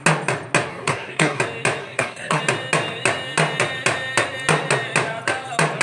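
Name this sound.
drum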